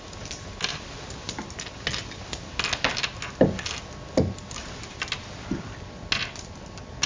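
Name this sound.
go stones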